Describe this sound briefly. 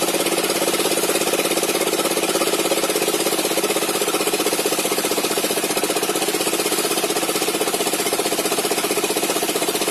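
Homemade table saw ripping a length of old mahogany, its motor droning steadily under load. The pitch sags and recovers a little as the blade works through the cut.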